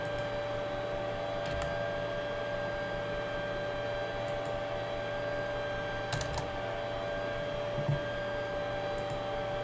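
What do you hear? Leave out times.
A few scattered computer keyboard and mouse clicks over a steady electrical hum.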